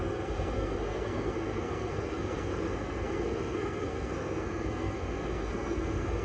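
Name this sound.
gas torch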